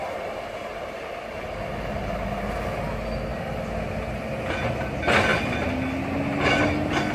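Kobelco crawler excavator's diesel engine running steadily as the machine swings and works its bucket in a dirt pile. From about five seconds in a whine rises slowly in pitch, and three sharp knocks stand out above the engine.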